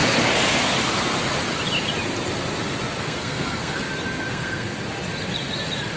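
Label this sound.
road traffic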